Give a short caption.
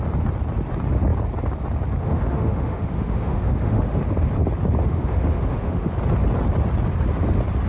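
Rough sea surf breaking and washing on a rocky shore.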